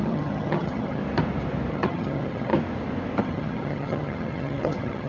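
Footsteps in 8-inch stainless steel stiletto platform heels on hard ground: a sharp heel click about every two-thirds of a second at a steady walking pace.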